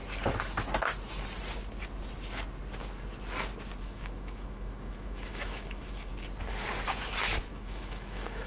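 Paper sheets rustling as they are handled and turned over, with a sharp click about a second in and a longer rustle later on.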